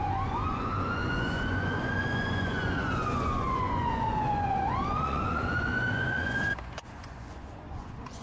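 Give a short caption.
An emergency vehicle's siren in a slow wail.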